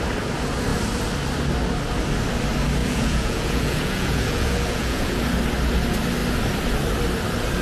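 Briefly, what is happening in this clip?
Busy pedestrian street ambience: a steady low rumble with voices of passers-by talking.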